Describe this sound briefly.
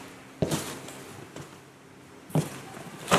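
A cardboard shipping box being opened. Scissors cut through the packing tape, and the cardboard flaps are pulled back and lifted, in irregular crackles, scrapes and knocks.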